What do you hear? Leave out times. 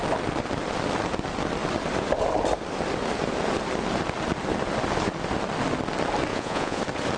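Heavy cloudburst rain pounding on a tent shelter's canopy and plastic side sheets: a loud, dense, steady crackle of drops.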